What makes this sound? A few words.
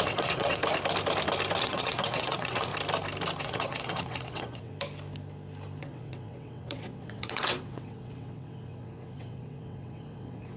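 sewing machine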